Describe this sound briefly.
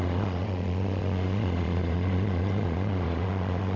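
Small outboard motor running steadily, driving an inflatable boat at a constant speed.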